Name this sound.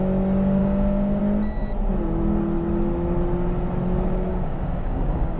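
car engine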